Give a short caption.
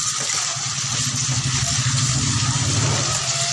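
Guar beans (cluster beans) and potatoes sizzling in a pan on a gas stove as they are stirred with a spatula.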